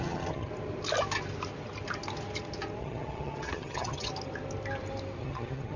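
Water dripping and splashing in a small aluminium pot as pieces of fish are rinsed by hand, with one louder splash about a second in and then small drips and splashes.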